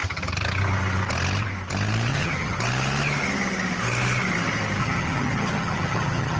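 An engine revving, its pitch rising and falling in several swells with brief dips between them, then fading out near the end.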